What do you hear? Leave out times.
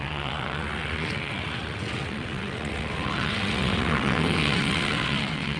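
Truck engine running steadily with a low drone.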